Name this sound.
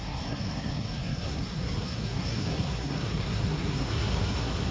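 traffic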